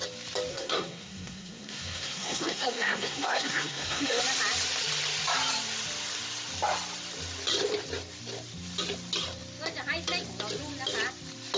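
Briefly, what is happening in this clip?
Metal spatula scraping and knocking against a metal wok while wide rice noodles and chicken stir-fry and sizzle.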